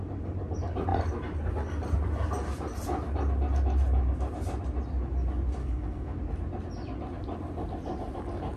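Young Kangal dogs panting as they play-wrestle, with scattered small clicks and scuffles of their mouthing and a low rumble underneath.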